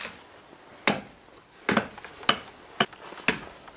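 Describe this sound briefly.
A hatchet chopping into a piece of wood on a chopping block.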